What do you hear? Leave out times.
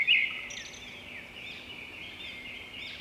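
A flock of birds calling.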